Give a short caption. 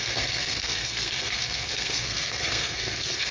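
Flour-dusted sole fillets sizzling in oil in a frying pan: a faint, steady crackle of frying that swells a little now and then.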